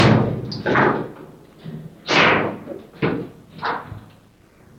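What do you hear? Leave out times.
Foosball table in play: sharp knocks and clacks as the ball is struck by the rod figures and the rods jolt, a string of separate impacts at irregular gaps, each with a short ringing tail.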